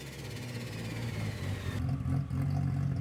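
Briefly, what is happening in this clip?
Turbocharged Vortec 4200 inline-six, fitted with an Artec T4 exhaust manifold and a Precision 7675 turbo, idling and being revved.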